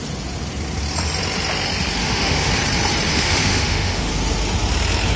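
Road traffic rumble, with one vehicle passing: its tyre hiss swells about half a second in and fades about three and a half seconds in.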